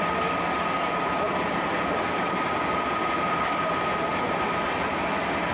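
JR Central 211 series 5000 electric train running at steady speed through a tunnel: a steady running noise from wheels and track with a thin steady whine over it.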